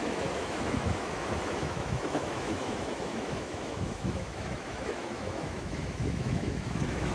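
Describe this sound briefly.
Small sea waves washing and breaking over rocks, with wind on the microphone.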